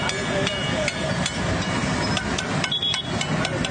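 Metal spatula clanging and scraping on a large flat griddle, chopping and turning food in quick, irregular strikes, some with a short metallic ring, over steady street noise.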